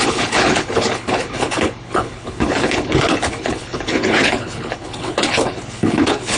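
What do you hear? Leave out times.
Cardboard box and paper slip being handled.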